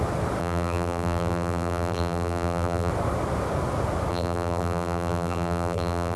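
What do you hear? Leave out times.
Steady rush of river water with many short, high bird chirps scattered over it.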